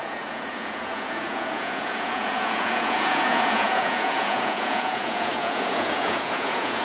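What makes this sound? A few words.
electric train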